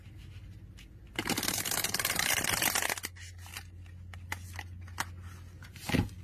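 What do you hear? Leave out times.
Tarot cards of thin, easily bent cardstock being riffle-shuffled.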